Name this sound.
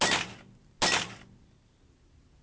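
gunshot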